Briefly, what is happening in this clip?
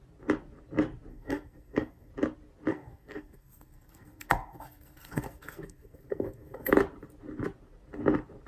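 Close-up crunchy chewing of a white chalk chunk.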